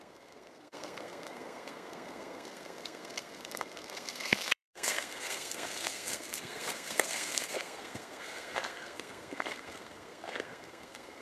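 Shuffling and crunching in dry leaf litter, with small clicks, as a person moves about and crawls into a low tarp shelter, the rustling tapering off as he settles down on the leaves.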